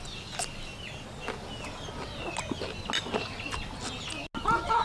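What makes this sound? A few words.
chicken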